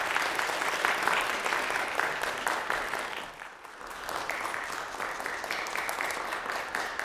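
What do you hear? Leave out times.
Audience applauding.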